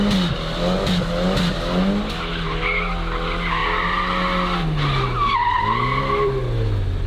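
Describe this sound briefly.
A car drifting in circles on wet tarmac.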